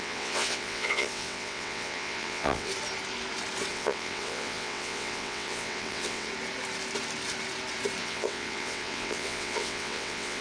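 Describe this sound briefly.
Knife chopping sundae and offal on a wooden cutting board.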